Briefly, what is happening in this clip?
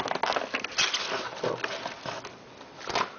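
Cardboard mailer, paper slip and bubble-wrap packaging being pulled open and handled.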